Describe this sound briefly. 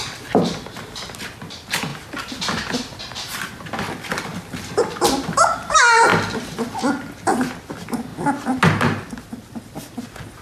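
Yellow Labrador puppies, about 18 days old, squeaking and whimpering as they jostle.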